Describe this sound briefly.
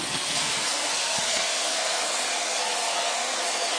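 Steady rushing noise of a running fan, with a faint even hum in it.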